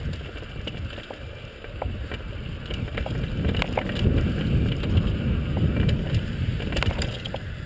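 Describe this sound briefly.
Mountain bike descending a rough dirt and rock singletrack: wind buffeting the microphone in swelling gusts, tyre noise on the dirt, and frequent sharp rattles and clacks from the bike jolting over rocks.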